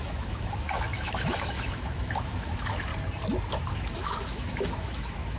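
Shallow stream trickling over stones, with small irregular splashes and drips as hands work a fishing net in the water.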